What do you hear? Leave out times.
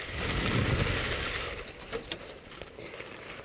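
Skis sliding and scraping over packed snow.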